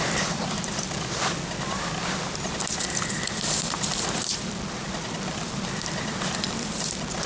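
Soft crunching and scattered small clicks of a walk through deep fresh snow with a dog on a lead, with one sharp click about three seconds in and a cluster of clicks soon after.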